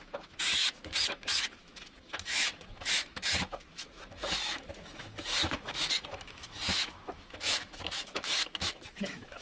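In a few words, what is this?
wood rubbing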